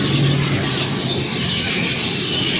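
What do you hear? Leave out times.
Outdoor background sound: a steady low hum under faint high-pitched chirping.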